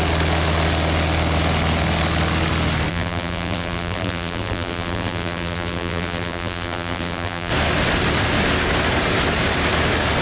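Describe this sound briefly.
Light propeller airplane's engine and propeller running steadily in flight, a loud even drone with a deep hum.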